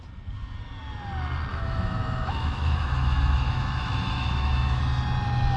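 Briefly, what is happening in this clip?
A battery-powered caulking gun's motor runs steadily, driving the plunger to push urethane windshield adhesive out of the cartridge nozzle.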